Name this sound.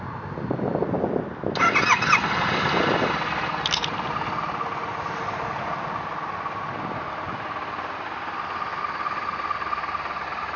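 scooter engine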